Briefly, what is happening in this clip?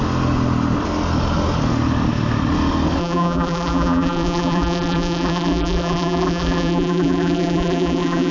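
KTM dirt bike engine heard from the rider's seat, its pitch rising and falling as the rider revs it and changes gear on the road, with a steady low rush of wind on the microphone.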